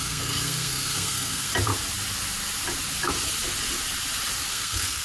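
Chopped onion and seasonings sizzling steadily in ghee in a stainless steel skillet while being stirred with a silicone spatula, which knocks softly against the pan a couple of times.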